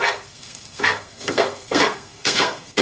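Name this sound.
spatula stirring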